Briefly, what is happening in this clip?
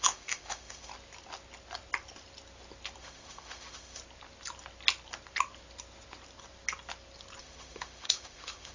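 Crispy fried chicken being chewed and crunched close to the microphone.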